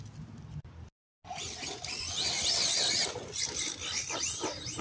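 A Traxxas Slash 2WD RC truck's electric drivetrain (motor with new 32-pitch 16-tooth pinion and 56-tooth spur gears) whines high as it revs up and down, with tyres scrabbling and spraying sand. The audio cuts out briefly about a second in, and the whine rises and falls several times after that.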